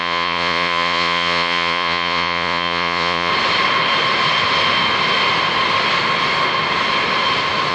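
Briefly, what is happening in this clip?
Jet aircraft engine running steadily: an even rushing noise with a high, unchanging turbine whine.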